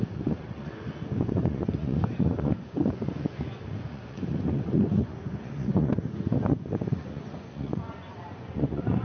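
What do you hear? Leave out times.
Wind buffeting the microphone: a loud, gusty, low rumble that rises and falls unevenly throughout.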